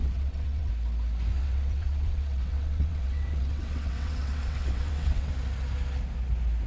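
Truck engine and road noise heard from inside the cab while driving: a steady, loud, deep rumble.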